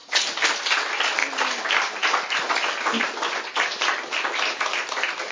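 A small audience applauding, breaking out a moment in and keeping on steadily with many quick overlapping claps.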